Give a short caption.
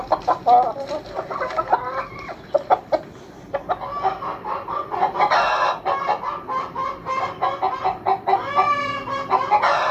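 Chickens clucking.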